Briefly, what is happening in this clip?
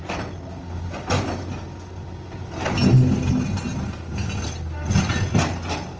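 Caterpillar 336D hydraulic excavator working.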